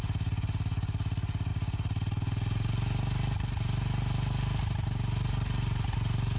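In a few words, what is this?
motorcycle exhaust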